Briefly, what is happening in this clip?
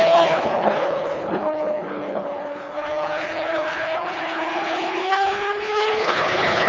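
Ferrari XX-programme track cars' V12 engines at high revs, the pitch climbing through each gear and dropping at the shifts, with several cars overlapping as they come past one after another.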